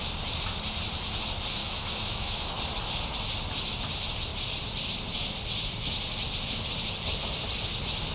埔頂公園, Daxi Dist., Taoyuan City - next to the highway
next to the highway, Traffic sound, In the park, Cicadas
Taoyuan City, Taiwan, 25 July